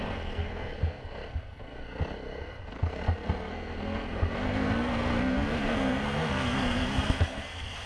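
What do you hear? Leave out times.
Motocross bike engine heard from a camera mounted on the bike, revving up and falling back again and again through gear changes on the dirt track, with wind rush on the microphone.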